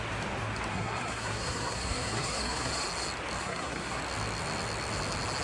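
Steady rushing of a river's current, an even noise without breaks, with a low rumble underneath.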